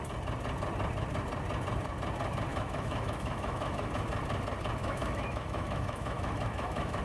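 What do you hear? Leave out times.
John Deere two-cylinder tractor engine idling steadily.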